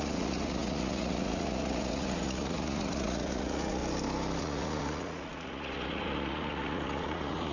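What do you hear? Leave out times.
Small petrol engine of a walk-behind wing mower running at working speed while it cuts grass.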